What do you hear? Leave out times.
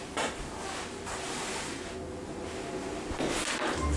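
A few scattered knocks and clunks of things being handled and set down while tidying a room.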